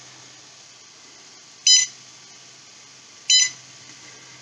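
Cocoon Create 3D printer's touchscreen beeping as menu buttons are pressed: two short, high beeps about a second and a half apart.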